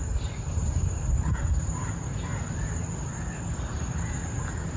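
Outdoor mangrove ambience: birds giving a series of short, arched calls over a steady high-pitched insect drone. A few low thumps come in the first second and a half.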